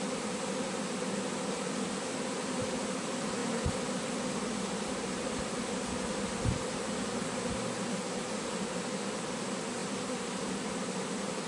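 A honeybee swarm buzzing densely around an open hive box as it is being hived, a steady, full hum. A couple of brief low bumps break in near the middle.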